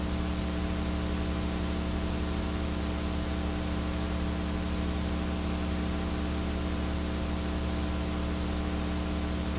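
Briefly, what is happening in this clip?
Steady electrical mains hum with a ladder of buzzing overtones over an even hiss; no sound of the gymnastics or the arena comes through.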